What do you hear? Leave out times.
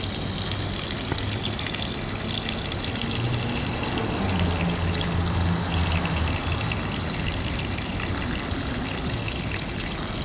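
Water running steadily out of the open end of a garden hose onto the grass, a continuous spraying, splashing hiss.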